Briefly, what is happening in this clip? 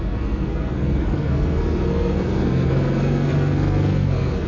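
Subaru Legacy 2.0GT spec B's EJ20 flat-four engine starting.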